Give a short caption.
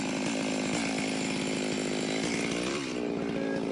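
Stihl chainsaw in a chainsaw mill ripping a log lengthwise into boards, running flat out, its pitch dipping and recovering several times as the chain bogs in the cut.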